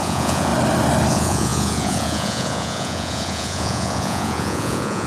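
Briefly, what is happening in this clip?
A car passing on a wet road.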